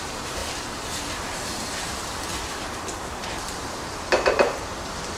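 Raw rice being stirred and toasted with oil and aromatics in a hot clay pot with a silicone spatula: a steady sizzle with the grains scraping and shifting. A short louder clatter of the spatula against the pot comes about four seconds in.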